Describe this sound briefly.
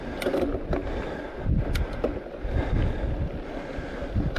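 Riding over rough ground: wind buffeting the microphone.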